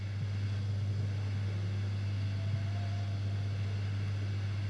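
Steady low electrical hum with faint background noise, unchanging throughout.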